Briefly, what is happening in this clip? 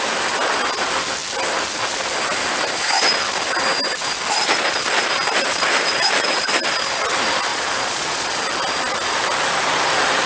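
Bare vacuum cleaner motor, out of its housing, switched on.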